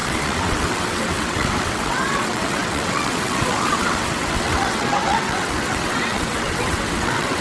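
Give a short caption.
Steady rushing of creek water pouring down a sloping rock slide into a pool, with faint distant voices of people playing in the water.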